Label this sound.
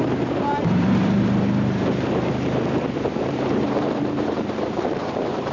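motorboat engine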